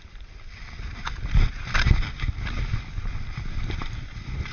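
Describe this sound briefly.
Wind buffeting the camera's microphone with a steady low rumble while descending a snowy ski trail.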